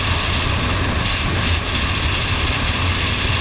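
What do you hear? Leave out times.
Steady, loud rush of freefall wind blasting over a helmet-mounted camera's microphone.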